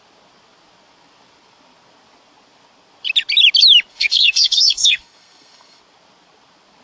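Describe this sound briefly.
Black-throated saltator (bico-de-pimenta) singing.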